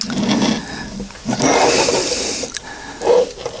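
Handling noise from a small plastic R2-D2 model: a sharp click just after the start as the head seats on the body, then irregular plastic rubbing and scraping as the model is turned in the hands.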